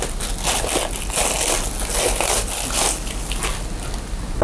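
Clear plastic wrapping crinkling and rustling in irregular handfuls as it is pulled off a metal mini PC. A single short knock sounds near the end.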